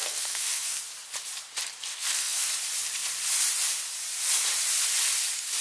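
Dry straw rustling as it is handled and spread by hand on the ground, in swelling and fading strokes, with a few sharp crackles about two seconds in.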